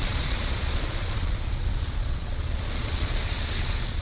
馬鼻灣海濱公園, Beigan Township - Waterfront Park
Waterfront Park, On the coast, Sound of the waves, Birds singing
福建省, Mainland - Taiwan Border, 15 October 2014, ~15:00